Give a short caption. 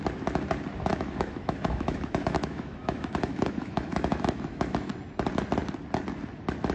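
Fireworks barrage.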